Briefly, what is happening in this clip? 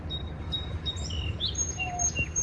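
Birds singing in the riverside trees.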